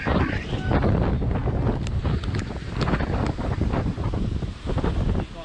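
Strong wind buffeting the microphone in uneven gusts over the rumble of heavy surf breaking on the rocks below.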